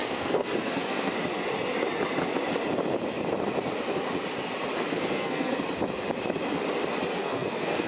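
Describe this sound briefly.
Horn of a WDG3A ALCO diesel-electric locomotive blaring as it passes at speed.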